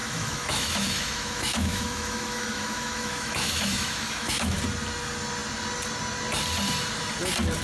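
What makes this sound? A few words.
stamping press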